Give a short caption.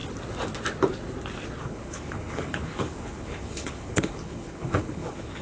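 Golden retriever puppies playing and wrestling: scattered light taps and clicks of paws and claws on the floor, with soft scuffling in between.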